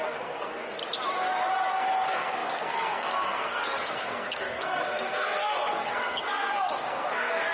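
Live basketball game heard from the arena stands: crowd chatter and voices echoing through the hall, with the ball bouncing on the hardwood court and scattered sharp knocks.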